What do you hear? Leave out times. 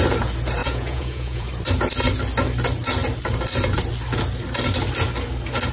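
Training session at a metal colander: sharp clicks of a dog-training clicker and treats clattering into the stainless-steel colander, with the dog's nose rummaging in it. About twenty clicks and taps come at irregular spacing, some in quick pairs.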